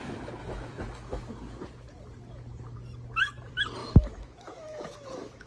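Water splashing as a puppy drops into a swimming pool and paddles, then two short, high yips from a dog about three seconds in, followed by a brief knock and a short falling whine.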